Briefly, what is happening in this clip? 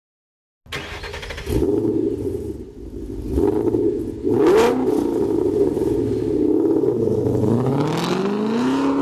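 A car engine revving.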